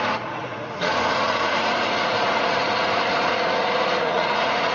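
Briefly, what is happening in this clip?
Tatra 813 trial truck's diesel engine working hard under load as it climbs a steep dirt slope.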